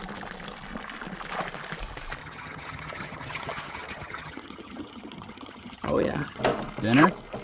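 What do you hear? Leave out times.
Water gushing from a stocking truck's discharge pipe and splashing into a pond.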